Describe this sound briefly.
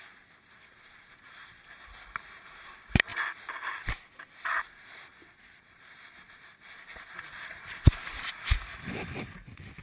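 Handling noise from a camera worn on a German shepherd's collar: rustling, scraping and scattered clicks as the dog moves.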